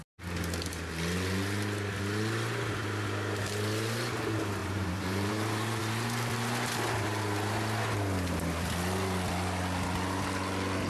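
GAZ-69 off-roader's engine revving up and down again and again as it works its way through muddy ruts, under a steady hiss from the tyres and mud.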